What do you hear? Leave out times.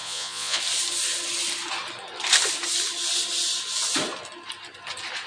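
Rubbing and rustling with scattered clicks and knocks as hands handle a plastic-wrapped metal door pull handle against a wooden door.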